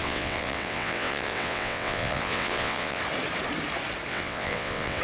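Shallow seawater splashing and sloshing around the legs of scuba divers wading toward shore, over a light wash of small waves. It cuts off suddenly near the end.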